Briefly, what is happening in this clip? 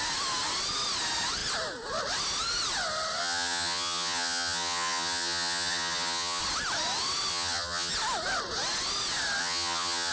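Small FPV quadcopter's electric motors and propellers whining loudly, the pitch swinging up and down with the throttle, with a few brief drops where the throttle is cut for a moment.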